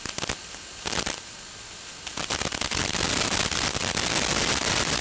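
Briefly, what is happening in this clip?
Steady radio hiss on the audio channel of an analog FPV video link, broken by crackling static.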